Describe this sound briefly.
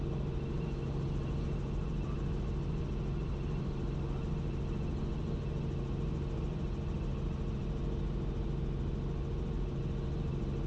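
Helicopter in flight: the engine and rotors give a steady, unchanging drone with several held low tones.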